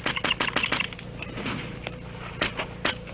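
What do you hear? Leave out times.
HPA-powered airsoft rifle (an Echo1 SR16 fitted with a Wolverine SMP drop-in kit) firing sharp pops: a quick string of about seven shots.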